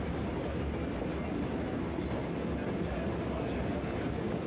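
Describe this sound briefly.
Running noise of moving trains: a steady rumble and rattle of wheels on rails, heard from the open doorway of a moving local train as an express runs on the adjacent track.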